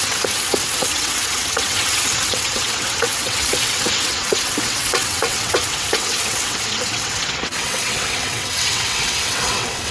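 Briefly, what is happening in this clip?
Onion, tomato and garlic-ginger sauce sizzling in a wide metal pan while it is stirred with a wooden spoon, with irregular sharp clicks of the spoon against the pan.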